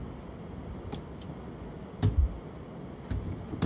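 Miniature circuit breakers and the residual-current (ground fault) switch in a consumer unit being flipped off by hand: a series of sharp snapping clicks, a few faint ones first, then a loud one a little over two seconds in and a quick pair near the end.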